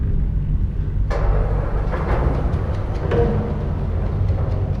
Feldberg - cable car
sounds of moving cable cars arriving and departing the station at the top of the hill. hum of the machinery and moving cables. although recorded on open space it sounds as if was recorded in a big hall.